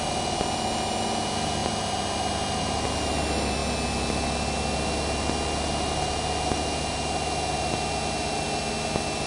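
A Citabria light aircraft's engine and propeller running steadily through a barrel roll, heard from the cockpit as a low drone with a thin high whine held over it. The low part of the drone grows stronger about three seconds in.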